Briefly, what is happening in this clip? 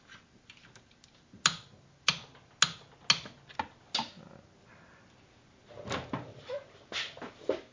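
Socket wrench turning the centre bolt of the Hall-sensor pulley on the crankshaft nose: scattered metal clicks and clinks.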